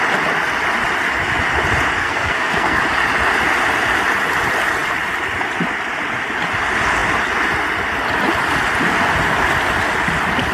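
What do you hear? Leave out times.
Small lake waves washing onto the shore in a steady rush, with a few light ticks here and there.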